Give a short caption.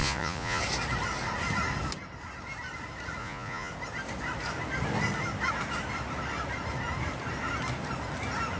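Birds calling over and over in the background.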